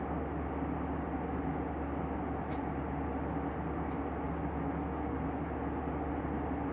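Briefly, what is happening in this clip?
Steady airliner cabin noise at cruise altitude: the jet engines and rushing air blend into an even drone with a strong low hum.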